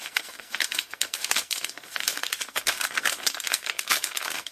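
Clear plastic bag of small circuit boards crinkling as it is handled, a dense, irregular run of crackles.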